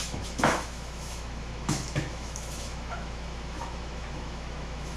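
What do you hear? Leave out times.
Knocks and clatters of hand tools and clamps on foam gunnel strips and the work table.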